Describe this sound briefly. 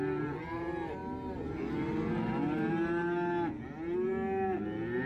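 Black beef calves and cows, penned apart across a fence, bawling without a break: many long calls overlap, one starting as another fades.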